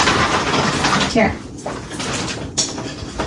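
Pet dogs panting and stirring while being handed treats, with a single sharp click about two and a half seconds in.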